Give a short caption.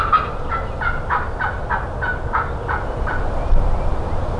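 Turkey yelping on a hunter's call.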